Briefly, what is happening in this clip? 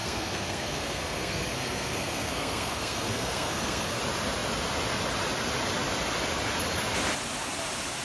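Steady rush of water from a rocky mountain river.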